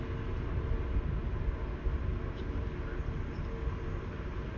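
Cruise ship under way: a steady, loud low rumble of wind and ship noise on deck, with a constant mid-pitched hum underneath.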